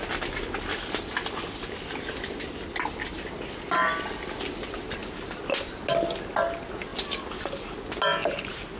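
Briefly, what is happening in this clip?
Glass jars clinking and knocking as they are filled with cooked mushrooms by hand, in frequent sharp taps. Chickens cluck in the background.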